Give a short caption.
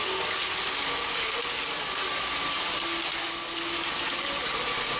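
Front-loading washing machine running with its drum turning a load of laundry: a steady mechanical noise with a faint hum and a few small clicks.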